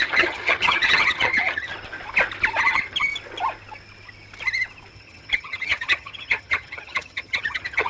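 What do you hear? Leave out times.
Pack of African wild dogs twittering.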